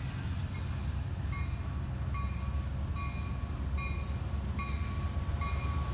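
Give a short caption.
Trinity Railway Express bilevel commuter train pulling into a platform: a low rumble of wheels on rail that grows steadily louder as it arrives.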